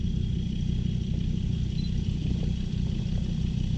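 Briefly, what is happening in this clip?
A 4x4 pickup truck descending a rough stony track: a low, steady engine rumble.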